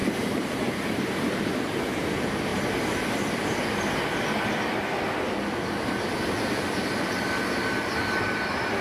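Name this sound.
train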